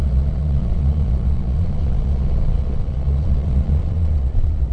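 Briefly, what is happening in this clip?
Pickup truck driving, heard from inside the cab: a steady low engine and road rumble.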